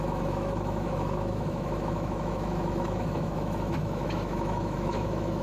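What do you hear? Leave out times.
JCB 3DX backhoe loader's diesel engine running steadily while the backhoe arm digs, with a few short knocks as it works the soil.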